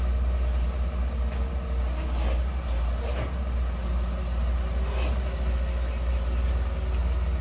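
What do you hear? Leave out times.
Long-reach excavator's diesel engine running steadily, with a few short knocks over it.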